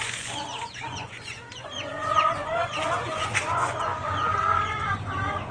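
Backyard birds calling: many short, quick chirps throughout, joined about two seconds in by a louder, wavering call that repeats to the end.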